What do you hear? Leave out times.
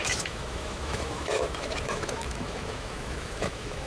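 Metal cookware clinking and knocking: an aluminium pot.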